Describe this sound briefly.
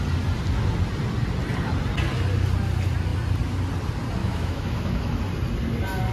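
Steady low rumble of road traffic and running vehicle engines.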